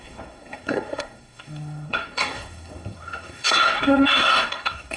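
Glass jars and their screw-top lids handled on a countertop: a sharp click, a few light knocks, then a louder ringing clatter about four seconds in as the jars and lids are set down.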